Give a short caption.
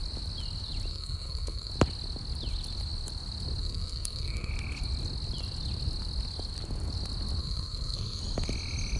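Night campfire ambience: a steady high insect trill.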